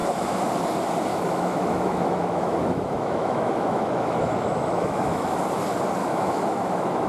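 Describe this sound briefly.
Keihan Main Line electric train passing through the station without stopping.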